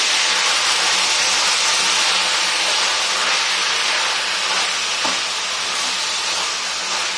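Chopped chicken and onions sizzling in oil in a nonstick pan as they are stirred with a plastic spatula: a steady frying hiss that eases off slightly, with a couple of faint spatula scrapes.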